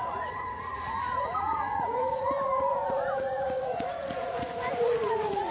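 A team of sled dogs yipping and howling, many voices at once and overlapping, with some long calls that hold and then fall in pitch.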